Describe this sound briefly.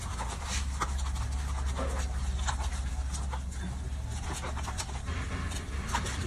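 A steady low rumble throughout, with scattered soft splashes, clicks and rubbing from wet, soapy fur being scrubbed by hand.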